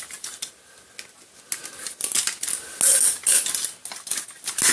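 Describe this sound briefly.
Irregular metallic clicks, clinks and rattles of hand tools and metal motor parts being handled while a vacuum cleaner motor is taken apart, with wires pulled off their spade connectors and the motor housing lifted away.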